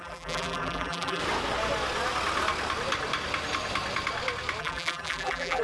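Busy street ambience: vehicle engines running and a crowd's voices. From about halfway, a steady tapping or knocking comes in, about four strokes a second.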